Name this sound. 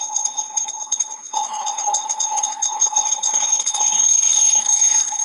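alarm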